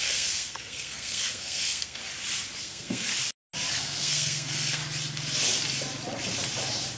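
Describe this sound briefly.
Long-handled brooms sweeping a concrete courtyard: repeated brushing, scraping strokes, several brooms at once.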